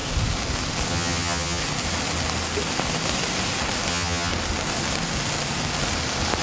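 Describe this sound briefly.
A hand-held sparkler burning with a steady crackling fizz while its sparks heat the metal tip of a DynaVap VapCap M vaporizer.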